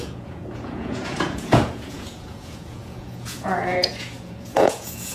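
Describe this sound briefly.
Metal garlic press and kitchen utensils being handled on a counter: a series of sharp separate clicks and clacks.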